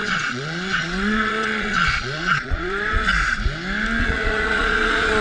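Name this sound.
snowmobile engine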